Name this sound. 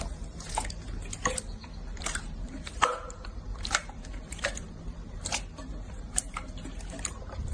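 slime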